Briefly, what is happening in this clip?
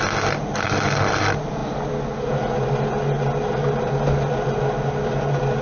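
Arc welding a bead across a steel ring.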